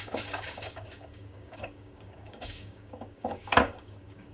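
Screwdriver working the screws that hold the radar antenna scanner onto its drive gear, with scattered small clicks and scrapes of parts being handled. A sharper knock comes about three quarters of the way through.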